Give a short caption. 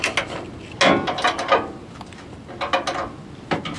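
Socket ratchet clicking in several short runs on a bumper mounting bolt, as the bumper is being taken off.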